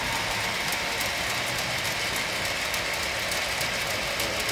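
Bachmann Lyn 2-4-2 G scale model locomotive running with its gear drive working, pulling a long rake of side-tipper wagons that roll along the track with frequent irregular clicks.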